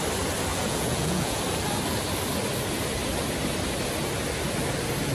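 Shallow mountain stream rushing over rocks and stones: a steady, even rush of water.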